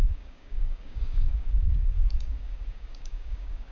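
A few computer mouse clicks, two pairs in the second half, over a low background rumble.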